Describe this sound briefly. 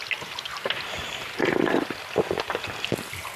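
Water splashing and dripping.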